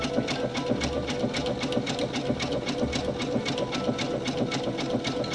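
Computerised domestic sewing machine sewing a satin stitch (a dense zigzag), the needle running in a steady, even rhythm of stitches.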